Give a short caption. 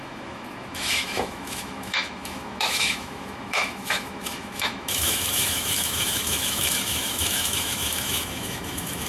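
Sesame seeds ground with a pestle in a small mortar.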